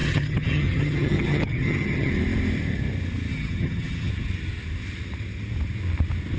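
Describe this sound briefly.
1983 Husqvarna TC 500 motocross bike being ridden, its two-stroke single running under heavy wind buffeting on the microphone.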